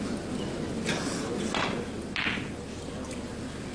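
Snooker balls clicking: two sharp clicks a little over half a second apart, typical of the cue tip striking the cue ball and the cue ball then hitting another ball. A hushed arena crowd murmurs underneath.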